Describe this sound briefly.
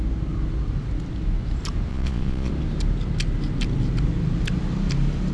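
A metal spoon clicks and scrapes against a glass plate as it scoops fried rice.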